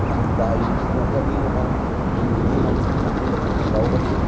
a group of Egyptian geese getting excited about the recordist, complaining from the distance
(Sony PCM D50)
1 August, ~22:00